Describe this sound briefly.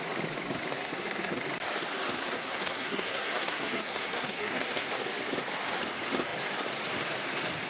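Miniature steam railway train running, heard from aboard: steady running noise with a continuous fine clatter of small wheels on the track.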